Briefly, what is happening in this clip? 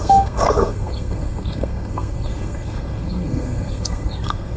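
Soft close-up eating sounds of rice and curry eaten by hand: chewing, lip-smacking and many small wet mouth clicks.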